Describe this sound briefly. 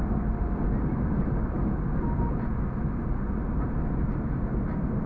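Road noise inside a moving car's cabin: a steady low rumble of engine and tyres on asphalt.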